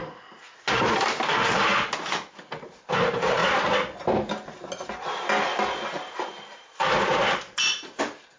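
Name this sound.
sink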